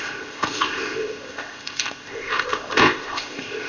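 A cardboard playing card box being handled in the hand: a few faint clicks and taps, with one sharp tap about three seconds in.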